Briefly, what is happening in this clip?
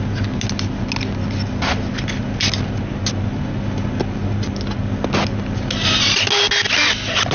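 Steel parts handled and fitted together by hand: light metallic clicks and taps as a machined shaft goes into a steel sleeve.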